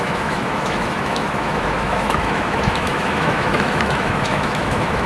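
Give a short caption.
Steady rain falling on pavement and nearby surfaces, an even hiss with scattered sharp drip ticks.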